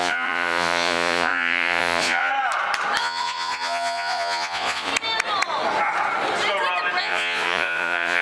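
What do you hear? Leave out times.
A man's voice amplified through a handheld megaphone, buzzy and hard to make out.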